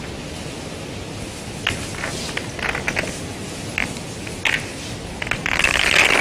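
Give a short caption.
Snooker balls clicking against one another as the reds are gathered and placed into the triangle by hand: a run of separate sharp clicks.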